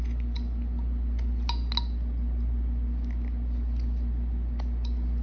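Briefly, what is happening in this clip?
Carving knife slicing small chips from a block of wood: a scattered handful of short, crisp cuts, over a steady low hum.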